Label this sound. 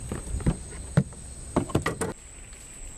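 boat knocks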